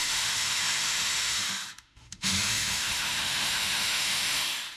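Cordless electric ratchet with a 9/16 socket running in two spells of about two seconds each, with a short pause between them, spinning out the bolts of a sprint car's rear-end gear cover.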